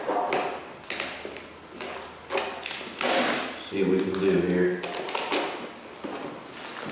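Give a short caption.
Scattered clicks, taps and knocks of plastic and metal parts being handled while the high-pressure hose is fitted to an electric pressure washer.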